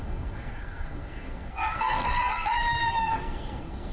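A rooster crowing once, starting about two seconds in and lasting about a second and a half, with a short click near its start.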